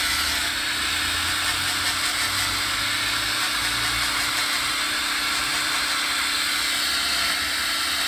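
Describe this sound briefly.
Electric angle grinder running at a steady speed, its disc grinding into a block of wood to rough-shape a carving; a steady hiss that does not let up.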